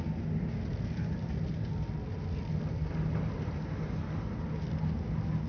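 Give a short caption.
A ship's engines and machinery giving a steady low drone, with a faint higher hum above it.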